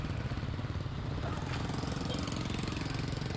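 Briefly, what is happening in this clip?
Motorcycle engine running at low road speed with a steady low rumble.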